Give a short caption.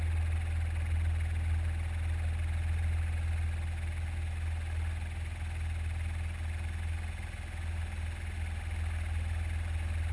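Eurocopter EC120B helicopter in flight on a long final approach, heard from on board.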